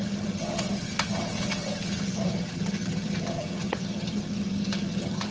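Red silicone spatula stirring cooked rice and potatoes in a nonstick pan: soft scrapes and light ticks, with one sharper click about three and a half seconds in, over a steady low hum.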